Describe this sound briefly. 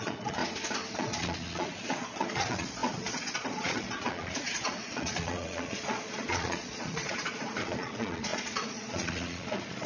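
JBZ-500E 30-ton hydraulic paper plate machine running: a steady hiss with a dense, rapid clatter and clinking of metal parts, over a faint steady hum.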